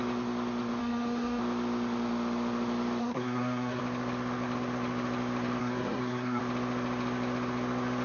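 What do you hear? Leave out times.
Lawn Boy 4651 two-stroke lawn mower engine running steadily and fast with the throttle set to full, on its first run after months in winter storage.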